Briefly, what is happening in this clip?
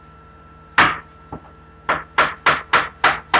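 A knife chopping on a cutting board.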